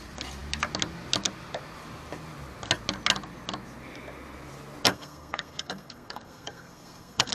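Irregular sharp metallic clicks and taps of a thick screwdriver working the retaining nut of a Lexus RX300 power antenna loose, over a faint steady low hum.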